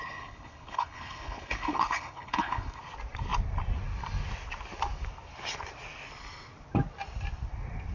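A steel vacuum flask being closed and put down: a metallic clink that rings briefly at the start, small clicks and taps as the cap is screwed on, and a thump about six and a half seconds in as the flask is set down on a wooden table.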